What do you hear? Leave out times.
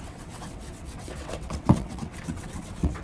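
A cloth rubbing over a Gaziano & Girling punched cap-toe shoe in quick strokes, working in and wiping off liquid cleaner to strip the old factory cream and wax from the new leather. A few sharper knocks come through between the strokes.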